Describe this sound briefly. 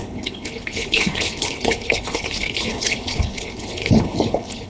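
Hot water from an electric kettle trickling and dripping as an emptied steel tin of malt extract is rinsed out over a plastic fermenter, with small clinks of handling.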